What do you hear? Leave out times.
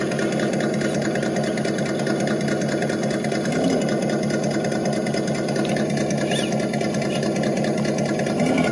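Electric motor and gear drivetrain of a Traxxas TRX-4 RC crawler whirring under a steady hum.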